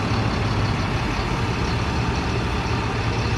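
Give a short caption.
Ford F750 crane truck's engine running steadily while the IMT knuckle-boom crane is worked and unfolded.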